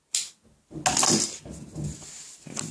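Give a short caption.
Clicks, knocks and rustles of a 3D-printed PLA part and pliers being handled.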